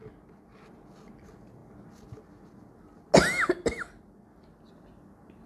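A person coughing, two quick coughs a little past halfway, over faint room hiss.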